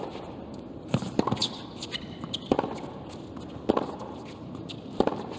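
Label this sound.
tennis ball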